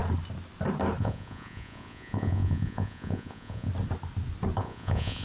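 Handling noises: a scattered series of soft knocks and clicks as a small ball-jointed doll is moved about and set into a little wire-mesh doll chair on a table. A faint falling whine is heard about one and a half seconds in.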